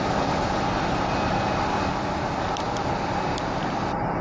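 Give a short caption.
Steady running noise of a train heard from inside the carriage.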